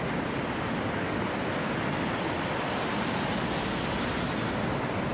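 Steady rush of water, a continuous even wash of noise with no distinct splashes or breaks.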